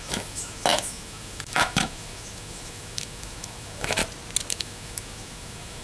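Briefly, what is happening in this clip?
Hands handling cardboard parts: irregular rustles, scrapes and small taps as pieces are pressed together and set down.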